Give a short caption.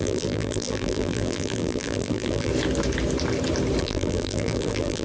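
Toy Aussiedoodle puppies, four weeks old, eating wet mash from stainless steel bowls: a continuous run of small wet smacking and lapping clicks. A steady low hum sits underneath.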